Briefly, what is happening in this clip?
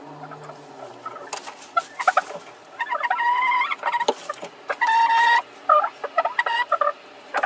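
Domestic hens clucking and squawking in a straw nest box, with dry straw rustling and clicking as a hen works it with her beak.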